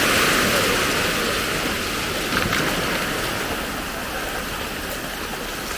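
Small waves breaking and washing thinly up over flat wet sand at the shoreline, with some wind on the microphone. The wash eases off through the middle and builds again near the end.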